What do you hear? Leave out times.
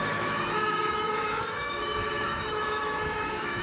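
Two-tone sirens of several German fire engines sounding together out of step, each alternating between a high and a low note, over the running of the trucks' engines.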